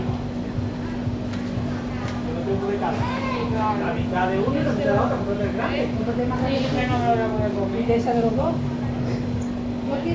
Benalmádena, Prowincja Malaga, Hiszpania - Benalmadena Ice
Women chatting at a nearby ice cream stand. You can hear the fridge humming. Recorded with Zoom H2n.
Málaga, Spain